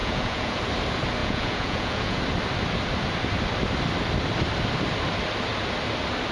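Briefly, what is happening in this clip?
Steady, even rushing noise of belt conveyors running during barge loading, with bulk material moving along the belts and through the telescopic loading chute.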